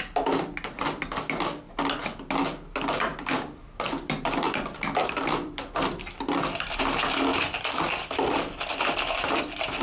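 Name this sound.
homemade percussion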